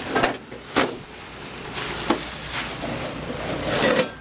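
A few sharp knocks and clatters, with a busier cluster near the end, as the cracked plastic hood of a garden tractor is handled, mixed with rustling and crunching of dry leaves and twigs underfoot.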